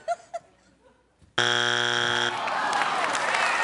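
Game-show strike buzzer sounding once for about a second, marking a wrong answer (the third strike), followed by the studio audience applauding.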